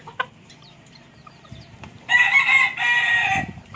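A rooster crows once, a call of about a second and a half starting a little past two seconds in. Before it there are only a few faint clicks.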